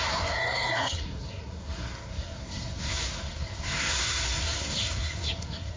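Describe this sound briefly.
Cat meowing.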